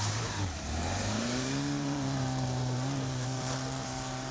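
Lada Niva's four-cylinder engine revving up about a second in, then held at high revs under load as the chained wheels spin and churn through snow.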